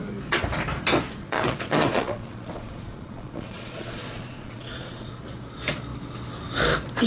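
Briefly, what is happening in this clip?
Bowls and dishes knocking and clattering on a table as food is set out.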